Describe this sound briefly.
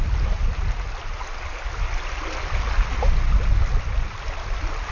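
Rushing water of a stream, a steady hiss, with wind gusts rumbling on the microphone.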